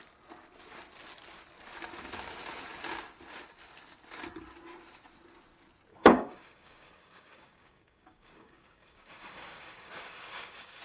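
Clear plastic bag crinkling as a metal-cased power inverter is pulled out of it, then one sharp knock about six seconds in as the inverter is set down on a wooden desk, and more plastic rustling near the end.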